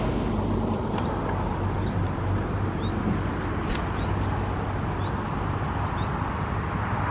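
A steady low engine drone with a hum, over which a small bird gives short rising chirps about once a second.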